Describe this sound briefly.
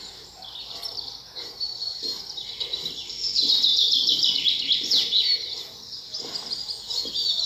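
Songbirds singing.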